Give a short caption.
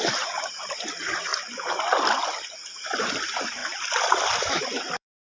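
Water sloshing and splashing around the legs of someone wading through shallow water.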